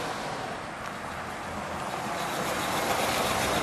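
1963 Oldsmobile Dynamic 88 convertible's V8 engine and tyres as the car drives up and past. The sound grows steadily louder as the car nears and is loudest near the end.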